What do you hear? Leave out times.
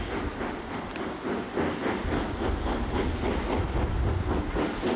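LNER V2 class No. 4771 Green Arrow, a Gresley three-cylinder 2-6-2 steam locomotive, pulling its train away with a rapid, steady exhaust beat.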